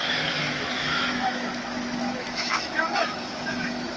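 Onlookers' voices over a steady low engine hum, with a few short clicks about three seconds in.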